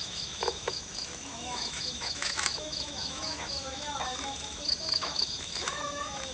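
Crickets chirping: short high-pitched pulses in groups of about three, repeating steadily, over a faint steady high hum and quiet murmured voices.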